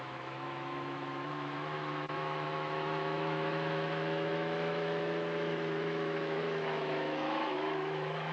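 Motorcycle engine running at a steady pitch, growing louder as it approaches, with its pitch wavering near the end. The sound cuts off abruptly with a click just before the end.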